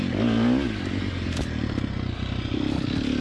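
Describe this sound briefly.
Sherco SEF 300 Factory four-stroke single-cylinder enduro motorcycle being ridden over rough ground, the engine note rising and falling with repeated bursts of throttle and brief lifts off it. Clattering knocks from the bike bouncing over the terrain come through between throttle bursts.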